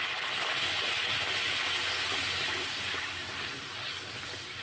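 Wheat-flour puri deep-frying in hot oil in a kadai: a steady sizzle that gradually fades over the last couple of seconds.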